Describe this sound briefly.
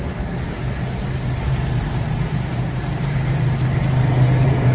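Gentle rain falling.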